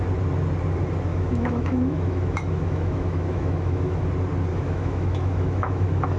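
A plastic spoon clinks and scrapes against ceramic bowls a few times as thick chutney is spooned from one bowl into another, over a steady background hum.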